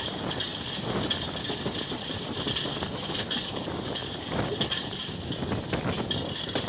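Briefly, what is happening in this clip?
ALCO WDG3A diesel locomotive passing close by on the next track.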